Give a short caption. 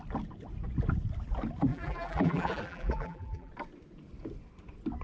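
Scattered knocks and bumps on a wooden fishing boat over a low rumble of wind and water.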